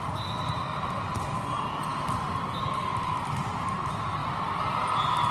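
Steady din of a busy volleyball-tournament hall, with volleyballs bouncing and being struck on hard courts and a few brief high squeaks.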